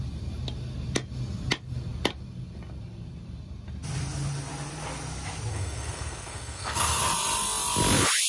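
A few sharp knocks as an axe head is worked on its handle, then a steady hiss from about four seconds in that turns much louder near the end as an axe handle is pressed against a spinning bench grinder disc.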